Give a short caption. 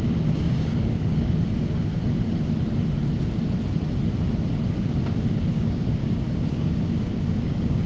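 Steady cabin noise of a jet airliner in flight: a deep, even rumble that does not change.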